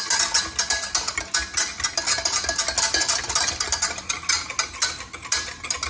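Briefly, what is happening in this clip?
Wire whisk beating an egg-yolk, vinegar and oil mixture in a stainless steel pot, with rapid clinking strokes against the metal as mayonnaise is emulsified by hand.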